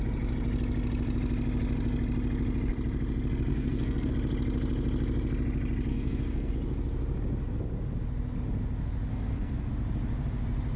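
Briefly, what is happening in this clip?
Chevrolet 366 big-block V8 of a 1982 Blue Bird school bus idling steadily while warming up, its throttle set out a little for a fast idle.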